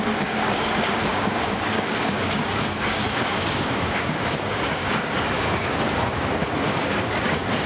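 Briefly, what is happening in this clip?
A Class 70 diesel locomotive passing close by.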